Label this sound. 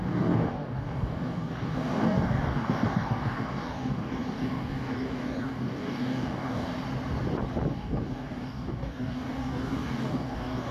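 freight train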